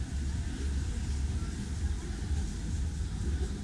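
City street ambience dominated by a low, steady rumble.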